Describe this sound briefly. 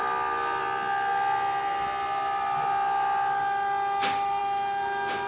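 CNC milling spindle whining steadily as its cutter machines the rim of a red rotomoulded plastic drum, a high whine of several held tones with faint sliding pitches.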